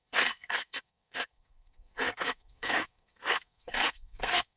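Shovel blade scraping dirt and cut grass debris off a concrete sidewalk edge in about ten short, quick strokes.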